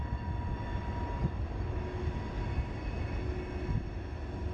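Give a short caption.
Covered hopper cars of a mixed freight train rolling past on a curve: a steady, loud rumble of wheels on rail with a continuous high-pitched squeal from wheel flanges grinding through the turn.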